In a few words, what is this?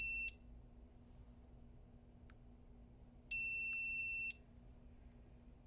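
buzzer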